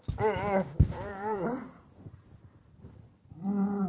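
A person's wordless, moaning voice, its pitch quavering rapidly up and down: several drawn-out moans in the first two seconds, then one more near the end.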